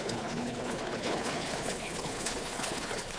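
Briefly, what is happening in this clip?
Heavy rain pelting a vehicle's windows and body, starting abruptly just after the opening.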